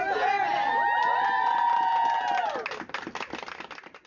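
A small group cheering together, many voices holding one long shout, then breaking into clapping about three seconds in.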